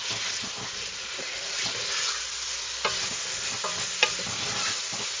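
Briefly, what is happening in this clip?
Minced meat and fried onion sizzling in a metal pot while being stirred and scraped with a wooden spatula. The spatula knocks sharply against the pot a few times. The keema is being browned (bhuna) before water goes in.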